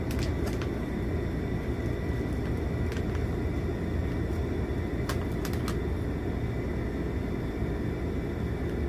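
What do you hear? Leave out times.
Steady whir of a cooling fan running in a small room, with a few faint clicks of food being handled.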